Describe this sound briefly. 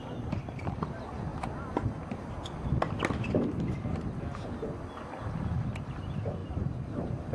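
Tennis balls struck by rackets in a doubles rally: scattered sharp pops over a steady outdoor background, with indistinct voices mixed in.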